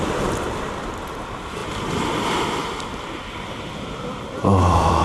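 Small waves washing onto the beach, with wind on the microphone and a swell in the surf about halfway through. About four and a half seconds in, a louder low steady hum cuts in.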